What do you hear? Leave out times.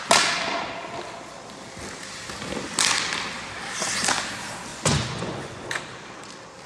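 Hockey skate blades scraping and carving on ice, with sharp knocks of a puck and stick during a shooting drill.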